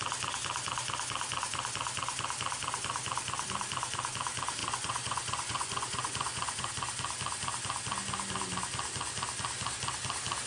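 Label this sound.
steam engine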